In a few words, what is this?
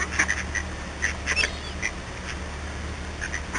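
duck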